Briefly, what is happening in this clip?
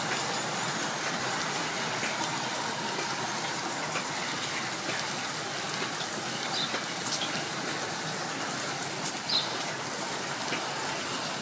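Steady rain falling on a wet road and grass, a continuous hiss.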